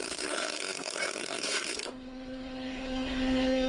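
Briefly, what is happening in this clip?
Electric arc welding on a camper's steel tongue-jack mounting plate.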